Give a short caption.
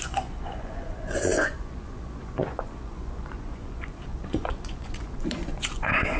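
Close-miked eating of soft whipped-cream chocolate cake: chewing and wet mouth sounds with scattered clicks. A few louder noises stand out.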